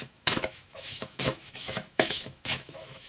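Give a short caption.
A deck of oracle cards being shuffled by hand.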